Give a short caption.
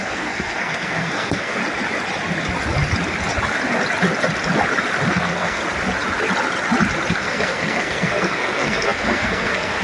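Shallow mountain river at low summer flow, running steadily over rocks with a rushing trickle.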